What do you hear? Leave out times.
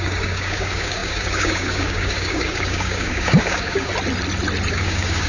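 A small, shallow stream flowing and trickling over stones, a steady wash of water noise.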